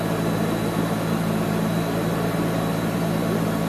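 Spray booth ventilation running steadily: a constant mechanical hum with a faint high whine above it.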